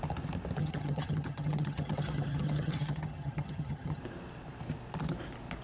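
Computer keyboard typing: a quick run of quiet keystrokes that thins out after about three seconds, with a couple of last key presses near the end.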